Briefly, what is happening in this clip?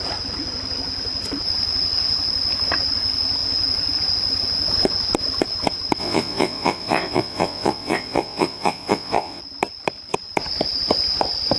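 Food being prepared by hand: scattered clicks and knocks of vegetables and utensils on a clay plate, over a steady trickle of water and a steady high whine.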